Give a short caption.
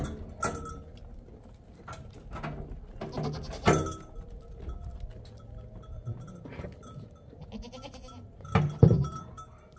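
Goats bleating several times, mixed with sharp knocks and thuds.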